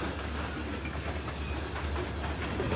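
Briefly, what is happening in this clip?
Ann Arbor Railroad freight train passing close by.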